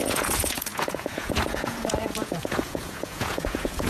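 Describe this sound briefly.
Footsteps on a dirt trail, a quick, uneven run of short steps.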